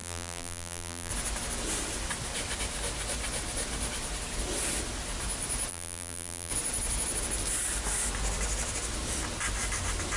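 Pencil shading on drawing paper: quick back-and-forth hatching strokes, a dry scratchy rubbing, with a louder run of strokes about seven and a half seconds in.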